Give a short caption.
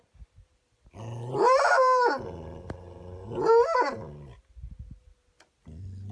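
A wounded coyote with a bloody foreleg and mouth, making distress calls: a low growl that breaks into a loud, high, wavering howl-like yelp.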